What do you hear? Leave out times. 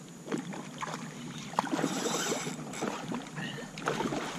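Water lapping and knocking against a Hobie fishing kayak, with scattered clicks and splashes as rod and reel are handled.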